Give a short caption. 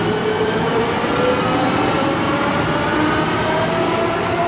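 Class X10 electric commuter train pulling away: its traction motors whine in several tones that climb steadily in pitch as it gathers speed, over the steady rumble of the train running.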